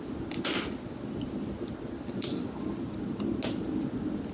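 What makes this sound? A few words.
hair handling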